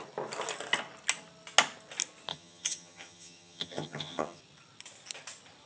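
Irregular plastic clicks and knocks as an analog multimeter is handled and set down on a workbench, its test leads rattling.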